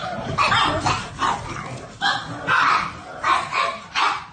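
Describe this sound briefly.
Pugs barking.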